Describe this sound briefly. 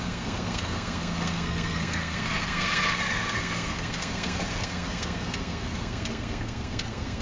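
Car engine and road noise heard from inside the cabin while driving in city traffic.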